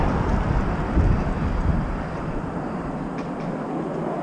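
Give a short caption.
Traffic noise from a road vehicle passing by.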